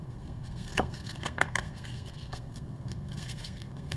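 Paper pages of a picture book being handled and turned: a series of short, sharp rustles and crackles, the loudest about one to two seconds in, then fainter ones.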